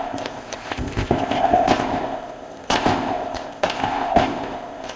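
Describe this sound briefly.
Echoing gunfire.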